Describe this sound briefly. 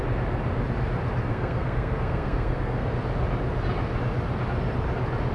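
Steady low drone of ships' diesel engines carrying across the harbour water, a constant hum under an even rumble.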